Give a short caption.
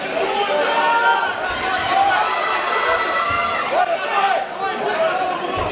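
Ringside crowd at a mixed martial arts bout: many voices talking and calling out over one another, with no single voice standing clear.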